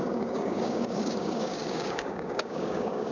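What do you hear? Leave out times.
Skateboard wheels rolling on asphalt: a loud, steady rolling noise with a few sharp clacks of the board.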